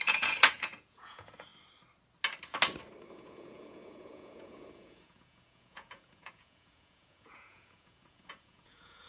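Chopsticks and ceramic tableware knocking and clinking in a quick cluster, then a louder clack about two and a half seconds in followed by a steady rushing hiss lasting about two seconds, then a few faint ticks.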